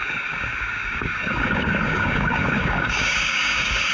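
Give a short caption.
Scuba diver breathing through a regulator, heard underwater: a regular cycle of about five breaths, each with a short hiss and a longer rush of bubbles.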